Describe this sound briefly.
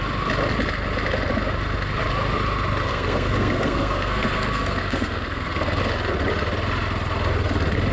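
Motorcycle engine running as the bike is ridden over a rough dirt road.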